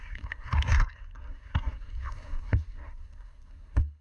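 Swimming-pool water splashing and sloshing against an action camera held at the surface, in irregular splashes, the loudest about a second in and again near three seconds, over a low rumble of water buffeting the microphone.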